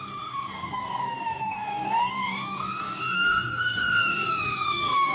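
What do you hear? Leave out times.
Fire engines' engines running with a steady low drone.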